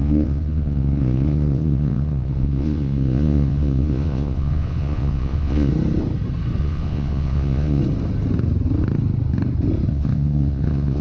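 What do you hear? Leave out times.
Dirt bike engine heard close from on board as the bike is ridden off-road, its revs rising and falling with the throttle, with knocks and rattles as it rides over rough ground.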